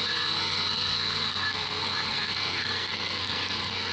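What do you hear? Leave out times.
Heavy military 8x8 tractor truck's diesel engine running steadily under load as it pulls through deep mud.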